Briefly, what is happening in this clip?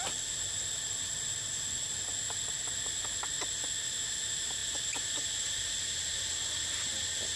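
Steady, high-pitched drone of an insect chorus.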